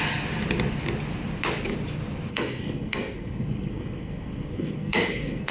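Light metallic clicks, five in all and irregularly spaced, as a hand works the shaft-coupling sleeve between a gear pump and its motor. The sleeve shifts in its clearance, showing it moves freely on the coupling.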